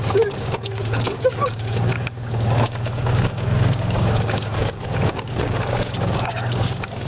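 Golf cart driving fast over bumpy forest ground: a steady motor hum under constant clattering and knocking of the body as the cart, which has no suspension, jolts over the rough track.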